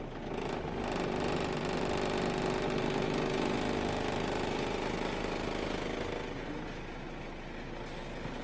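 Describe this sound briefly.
Inside a Scania L94UB city bus under way: its 9-litre five-cylinder diesel engine and road noise run steadily through the cabin.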